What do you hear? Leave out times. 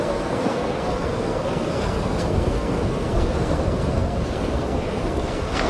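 Waves breaking and surf washing, with wind buffeting the microphone, over the low drone of boat engines running through rough water.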